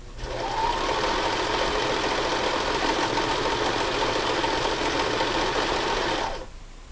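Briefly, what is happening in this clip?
Singer electric sewing machine running a straight stitch.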